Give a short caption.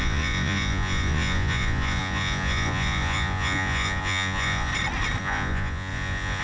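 Sailboat winch ratcheting as a line is hauled in.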